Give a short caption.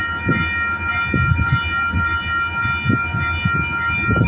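Metrolink bilevel commuter train standing at the platform, its steady high-pitched whine of several tones running throughout over a low rumble.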